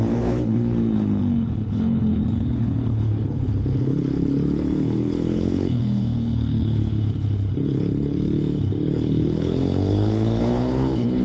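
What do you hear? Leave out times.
Small engine heard from onboard as the vehicle laps an indoor kart track, its revs climbing along the straights and dropping back for the corners several times over.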